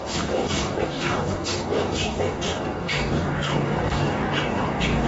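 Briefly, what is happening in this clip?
Close-miked eating sounds from a chicken leg and rice eaten by hand: chewing, with irregular wet mouth clicks and smacks.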